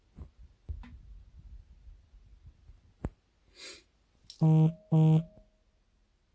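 Two short, loud buzzes about half a second apart, each a low steady tone, after a few faint clicks and rustles.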